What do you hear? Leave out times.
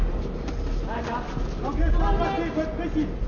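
Voices shouting in a large hall.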